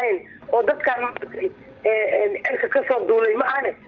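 Speech only: a woman speaking in Somali, with a radio-like sound quality.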